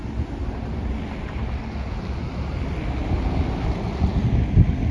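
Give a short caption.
Wind buffeting the microphone in low gusts.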